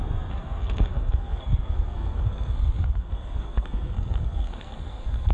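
Wind buffeting the microphone of a camera on a moving bicycle, a gusty low rumble with scattered small rattles and clicks.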